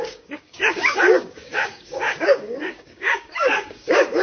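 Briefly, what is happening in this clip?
Dogs barking and yipping in quick, irregular succession, one short call after another throughout.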